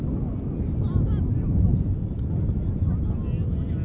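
Wind buffeting the camera microphone, a loud steady low rumble, with faint shouting voices of players on the pitch breaking through about a second in and again near the end.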